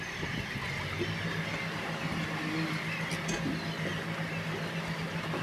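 Boat engine running at low speed: a steady low hum that settles in about half a second in and holds, over a light wash of wind and water noise.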